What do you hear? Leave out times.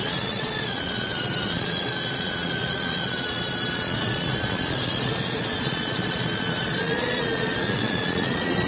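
FPV racing quadcopter's electric motors and propellers whining, heard from the drone's own on-board camera. The pitch wavers with the throttle.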